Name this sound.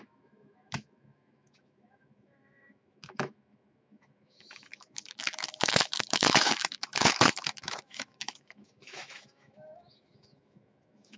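foil wrapper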